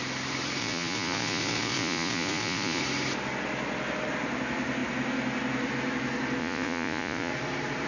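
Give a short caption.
Log band saw running steadily and cutting through a teak log, a constant motor hum under a high sawing hiss.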